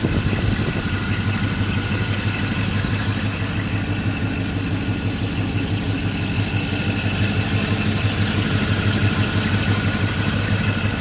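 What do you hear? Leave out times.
1977 Corvette's small-block V8 idling steadily through chrome side-pipe exhausts, its even firing pulses running without revving.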